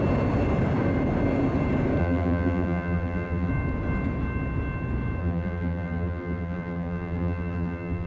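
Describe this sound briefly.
Freight train cars (autoracks and container well cars) rolling past on the rails.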